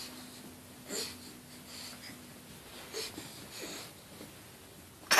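Mostly quiet room with a few faint, brief small sounds, then one short, loud breath close by about five seconds in.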